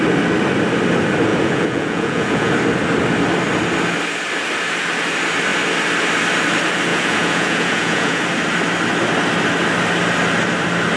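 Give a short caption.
Cabin running noise of a 203-series electric commuter train under way: a steady rumble and rattle of the car with a steady hum throughout.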